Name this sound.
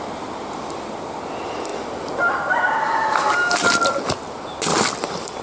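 footsteps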